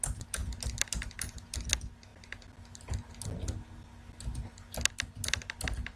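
Typing on a computer keyboard: key clicks in quick, irregular runs, with a brief pause about halfway through.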